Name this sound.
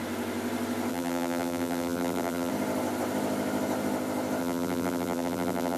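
car engine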